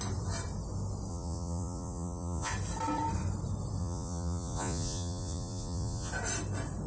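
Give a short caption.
Perforated steel spatula clinking and scraping against a kadai and a steel bowl as fried chicken balls are lifted from the oil and tipped out: a run of separate metal clinks.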